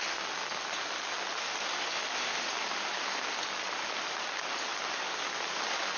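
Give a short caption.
Steady rain falling on a wet paved street, an even hiss scattered with many small drop ticks.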